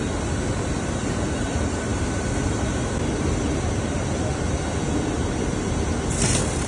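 Rotogravure printing machine running: a steady, dense mechanical rush. About six and a half seconds in there is a short hiss, and just before the end a high steady tone begins.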